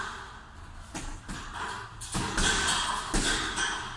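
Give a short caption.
Punches landing on a hanging heavy punching bag: a run of irregular thuds and slaps, some in quick combinations, echoing in a large room.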